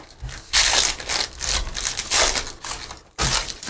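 Foil wrapper of a Donruss basketball card pack being torn open and crinkled, in a few short bursts of rustling.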